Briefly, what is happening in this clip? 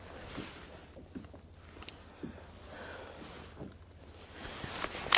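Light knocks and rustles of a thornback ray being handled on a kayak, with low wind rumble.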